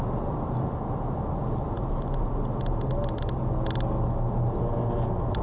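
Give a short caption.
Ford Focus ST's 2.0-litre four-cylinder turbodiesel and tyre noise, heard from inside the cabin at track speed.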